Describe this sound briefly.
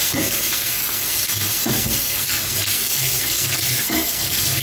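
Kitchen work: separate clatters and knocks of pots and utensils.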